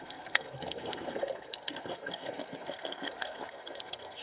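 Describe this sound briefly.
Scuba diver breathing through a regulator: a hiss on each inhale.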